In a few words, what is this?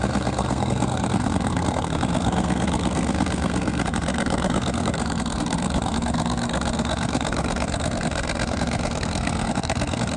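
motorcycle engine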